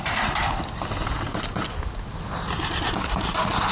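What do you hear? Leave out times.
Airsoft guns firing across the field.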